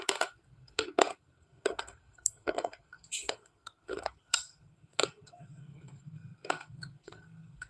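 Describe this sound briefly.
Slate pencils being bitten and chewed.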